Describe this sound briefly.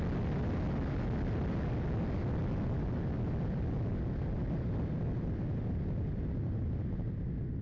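Wind buffeting a vehicle-mounted camera's microphone, with road rumble, while riding along a dirt road. The noise is loud and steady.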